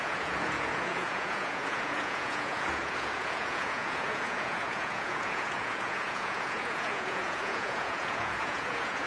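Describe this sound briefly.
Audience applauding steadily, a continuous ovation for the performers.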